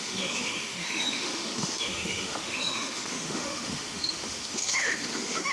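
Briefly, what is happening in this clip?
Hand claps in front of the stone stairway of the Kukulcán pyramid, answered by its chirped echo. There are a few sharp claps.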